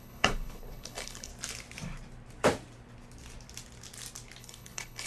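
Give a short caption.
Clear plastic wrap crinkling and tearing as a Panini Elements football card box is unwrapped, with a few sharp snaps of the plastic along the way.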